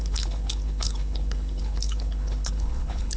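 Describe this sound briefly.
A person eating rice and curry by hand, with close-miked chewing and faint scattered soft clicks, over a steady low electrical hum.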